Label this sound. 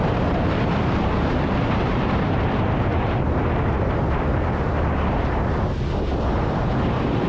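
wind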